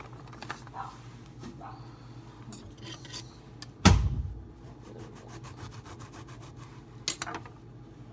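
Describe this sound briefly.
Kitchen-counter handling noise while a drink is made.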